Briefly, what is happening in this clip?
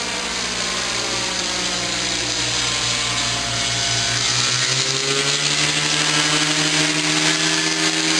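Paramotor's small backpack engine and caged propeller droning as it flies overhead.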